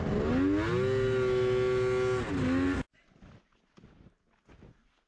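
Two-stroke snowmobile engine under throttle: its pitch rises under a second in, holds high, then drops near the two-and-a-half-second mark. The engine sound cuts off abruptly about three seconds in, leaving only faint scattered soft sounds.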